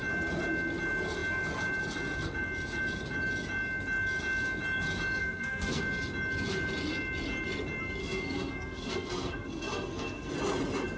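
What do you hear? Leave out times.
A long freight train's autorack cars rolling past close by as the train slows: a steady rumble and clatter of wheels on rail.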